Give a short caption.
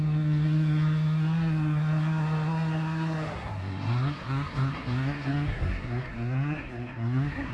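Kawasaki 440 two-stroke snowmobile engine in a go-kart running hard under load, its pitch holding and dipping.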